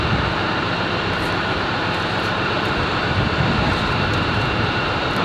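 Steady running of a heavy engine, a broad even noise with a thin high whine over it; a low steady hum comes in near the end.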